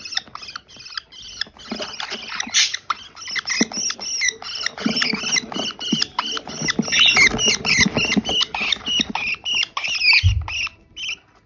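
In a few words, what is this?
budgerigar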